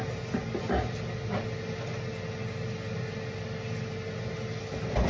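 Kitchen handling sounds: a few light clicks and a knock about half a second in, then a louder knock near the end, over a steady hum.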